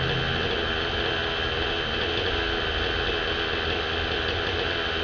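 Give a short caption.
Novarossi .57 two-stroke glow engine of a Raptor 50 RC helicopter running steadily on the ground, its sound shifting slightly a few times.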